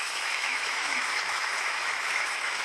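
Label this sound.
applause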